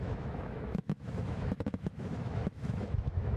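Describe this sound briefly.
Aerial fireworks shells bursting in a loud, rapid, irregular string of sharp bangs, with a rumble of echo between them.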